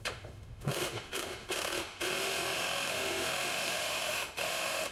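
Cordless power tool running down the battery hold-down bolt: a few short trigger pulses, then a steady motor whine for about three seconds, broken briefly twice, as the bolt is tightened.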